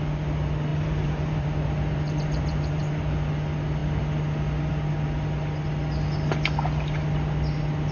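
Outdoor ambience with a steady low hum, over which birds give short, quick ticking trills and chirps, and there is one sharp click about six and a half seconds in.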